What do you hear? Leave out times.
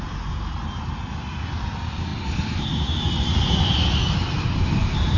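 Alstom Citadis low-floor tram pulling in to a stop close by, with a steady rumble of wheels on rail.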